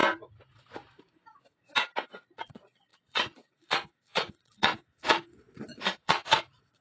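Hammer blows on a metal boat propeller blade, reshaping its bent curvature, the cause of the propeller vibrating at low revs. Sharp repeated strikes, about two a second with a pause, then a quick run of blows near the end.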